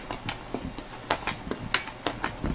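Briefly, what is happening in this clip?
Cake batter being folded by hand in a large stainless steel pot, the mixing utensil scraping and knocking against the metal sides in irregular clicks and taps.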